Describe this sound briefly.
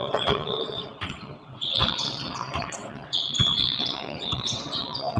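Basketball game on an indoor court: sneakers squeaking on the hardwood floor in short high chirps, and the ball bouncing in scattered knocks.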